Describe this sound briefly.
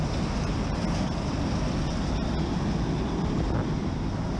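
Electric commuter train passing close by: a loud, steady rush and rumble with a few sharp clicks, mixed with wind on the microphone.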